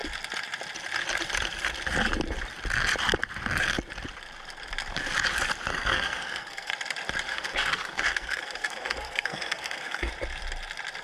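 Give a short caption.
Muffled underwater noise picked up by a camera lowered into the sea on a line: water moving around the housing.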